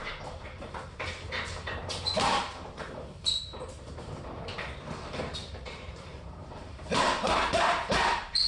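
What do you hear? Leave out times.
Boxing gloves punching a hanging heavy bag.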